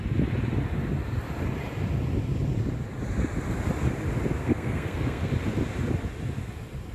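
Ocean surf breaking and washing up a sandy beach, with wind rumbling on the microphone. A wave crests and breaks about halfway through, and its wash swells in the second half.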